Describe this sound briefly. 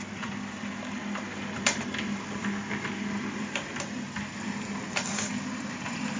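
Bachmann OO gauge model diesel locomotive running along the track: a steady electric motor hum with its wheels rolling on the rails, and a few sharp clicks along the way.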